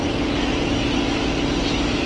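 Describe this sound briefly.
Business jet turbofan engines running.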